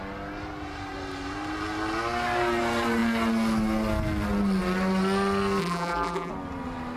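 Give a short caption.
DLE 55 single-cylinder two-stroke petrol engine of a Sebart 2.2 m aerobatic RC plane running in flight, its pitch swinging up and down with throttle changes.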